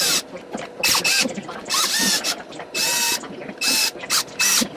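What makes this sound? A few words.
drill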